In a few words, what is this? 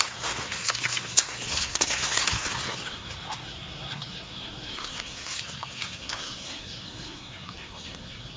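water splashing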